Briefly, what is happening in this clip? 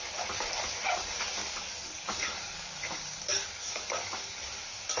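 Chicken curry sizzling in a metal pot while a metal spoon stirs it, scraping and clicking against the pot.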